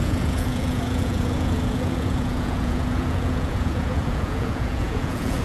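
City street traffic: a steady low rumble of vehicles, with a low steady hum that stops about three and a half seconds in.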